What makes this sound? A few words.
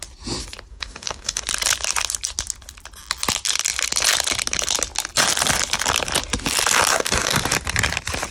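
foil wrapper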